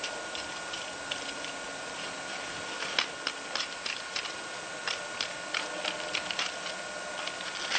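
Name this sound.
clicks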